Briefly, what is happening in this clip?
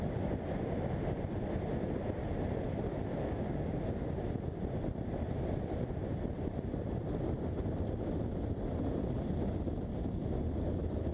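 Car lapping a race track, heard from a camera on its hood: heavy wind buffeting on the microphone mixed with engine and road noise.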